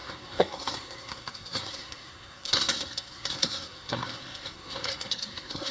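Footsteps crunching and scuffing on loose rock and gravel along a mine tunnel floor, in irregular steps with small clicks.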